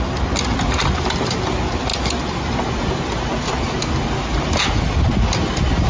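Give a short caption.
Scattered sharp plastic clicks and taps as fingers handle the print carriage of a Canon iP2870s inkjet printer.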